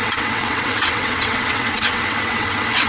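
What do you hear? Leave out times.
Long slotted metal spatula scraping and clinking against an iron kadai at irregular moments while stirring frying cabbage and carrots, with a light sizzle. A steady mechanical hum runs underneath.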